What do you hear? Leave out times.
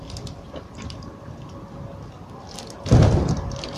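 Old polycarbonate roofing sheets crackling, rustling and clicking in irregular bursts as they are pulled at and walked on. A faint steady hum runs underneath.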